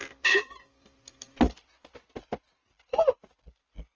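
A quick sip through a plastic straw from a fountain-drink cup, then a single sharp knock about one and a half seconds in, a few faint clicks, and a short vocal sound a little past three seconds.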